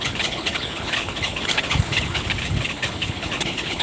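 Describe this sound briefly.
Birds chattering in rapid, dense clicking calls.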